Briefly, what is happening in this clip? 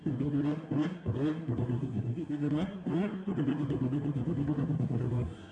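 A man vocally imitating a car engine into a handheld microphone, heard through a PA.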